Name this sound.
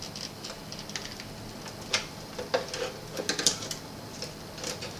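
plastic parts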